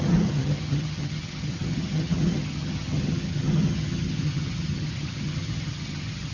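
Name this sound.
thunderstorm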